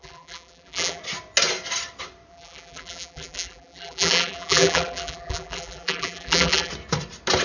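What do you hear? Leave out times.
Irregular clicks, taps and brief scraping from brushing crumbs off a stainless-steel toaster with a bristle brush and handling its metal parts. A few sharp knocks stand out.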